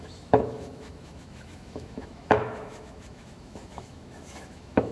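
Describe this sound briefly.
A cloth rubbing oil finish into a small wooden box, with about five hollow wooden knocks as the box is turned and set back down on the plywood bench.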